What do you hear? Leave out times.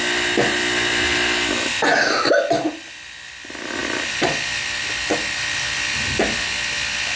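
Electric toothbrush buzzing while brushing teeth, its pitch shifting now and then, with scattered short knocks.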